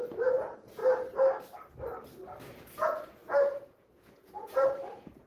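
Dogs barking, a string of short, loud barks about two a second, with a brief lull about three and a half seconds in.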